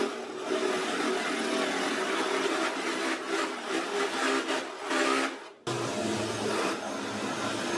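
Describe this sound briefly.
Bench drill press running, a large bit boring down into a briar pipe block, with a shop vacuum running at the work to pull away the chips.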